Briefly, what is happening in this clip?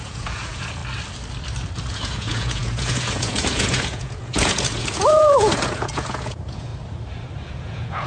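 Mountain bike rolling down a leaf-covered dirt trail, its tyres crunching through dry leaves.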